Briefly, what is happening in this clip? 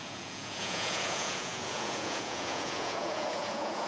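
Boeing 737-600 airliner's CFM56-7B turbofan engines passing low and close on final approach to landing.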